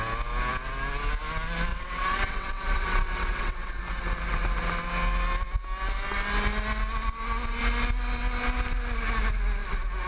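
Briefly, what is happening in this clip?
TAG kart's two-stroke engine running under the seat, its pitch climbing and dropping again and again as the driver accelerates down the straights and lifts for the corners.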